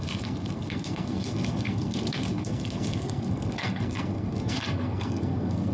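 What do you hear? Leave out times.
Plastic bubble wrap crinkling and crackling in the hands as a small package is unwrapped, with irregular sharp crackles throughout.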